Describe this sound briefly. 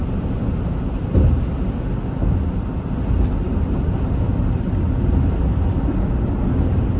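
Steady low rumble of tyre, road and engine noise heard inside a car moving at highway speed, with a few brief thumps along the way.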